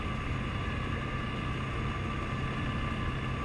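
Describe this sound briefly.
ATV engine running steadily while the quad is ridden along at an even speed.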